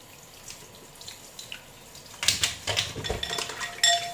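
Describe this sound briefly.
A thin stream of water running from a kitchen tap into a stainless-steel sink, with scattered sharp clicks and clinks of mussel shells and kitchen scissors being handled as the mussels are cleaned. The clicks come in short clusters and are louder than the running water.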